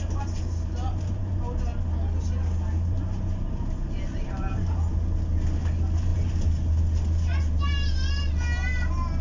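Cabin sound of an Alexander Dennis Enviro400 MMC double-decker with BAE hybrid drive on the move: a steady low hum from the drivetrain and road under passengers chattering. Near the end a high, wavering voice comes in over it.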